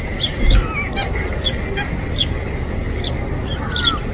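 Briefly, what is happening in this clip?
Wild birds chirping and calling: many short high chirps and a few gliding whistled notes, over a low outdoor rumble.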